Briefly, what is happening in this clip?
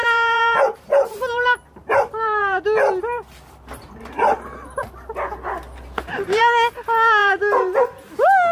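A mixed-breed dog howling.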